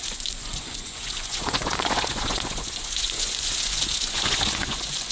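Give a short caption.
Water spraying from a hose onto pigs and muddy ground: a steady spatter of water with a few heavier surges.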